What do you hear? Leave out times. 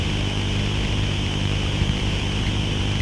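Steady low hum made of several even tones, with a faint hiss over it, unchanging throughout.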